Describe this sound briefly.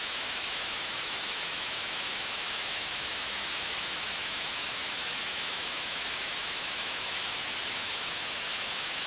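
Loud, steady static-like hiss that stays the same throughout, with nothing else heard over it.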